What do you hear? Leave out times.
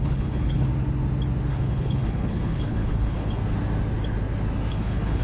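Western Star 4900SF semi tractor's diesel engine droning steadily at highway cruise, heard from inside the cab with road noise.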